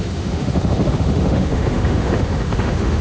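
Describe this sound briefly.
Helicopter in flight: steady rotor beat and engine noise, loud and close. The sound changes abruptly a few times where the footage is cut.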